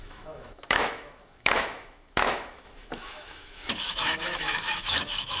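A hand-held turning tool cutting into a rough wooden bowl blank on a traditional wood lathe: three sharp scraping strokes about 0.7 s apart, then a steadier rasping scrape of the tool on the wood in the second half.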